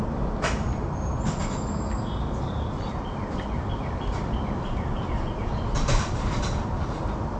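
Steady low rumble of outdoor background noise, with a small bird giving a run of short, evenly repeated high chirps in the middle and a couple of sharp clicks.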